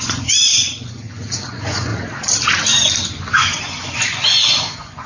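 Newborn macaque giving a few short, high-pitched squeaking calls, each rising and falling, about four in a row a second or two apart.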